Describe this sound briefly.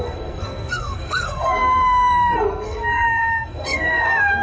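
Miniature pinscher puppy crying and whining over and over, a puppy crying for its mother: high cries that slide down in pitch, one after another, mixed with short sharp yelps.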